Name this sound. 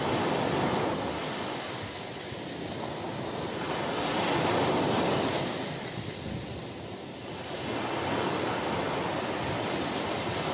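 ocean waves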